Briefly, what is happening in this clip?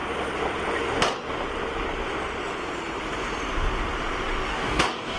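Shantui bulldozer's diesel engine running steadily while working, with a dense continuous machine noise.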